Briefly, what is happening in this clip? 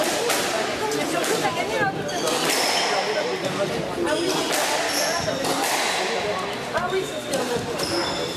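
Squash rally: the ball cracks repeatedly off rackets and the court walls, each hit echoing in the enclosed court, with short shoe squeaks on the wooden floor, over a steady background of voices.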